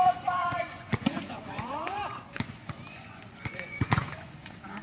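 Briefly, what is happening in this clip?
Volleyball being struck by hands and hitting the concrete court.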